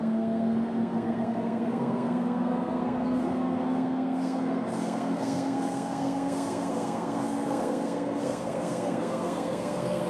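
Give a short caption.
C151 train running between stations with its Mitsubishi GTO-chopper traction whine over the rumble of wheels on rail.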